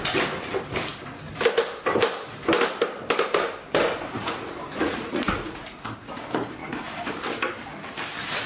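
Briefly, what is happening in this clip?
Wooden wall panelling and battens being pried and pulled off a boat's interior: irregular cracks, creaks and knocks of wood splitting and breaking loose.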